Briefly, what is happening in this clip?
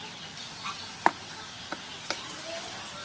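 Spaghetti being tossed into a sizzling shrimp and tomato sauce in a pan over a charcoal stove.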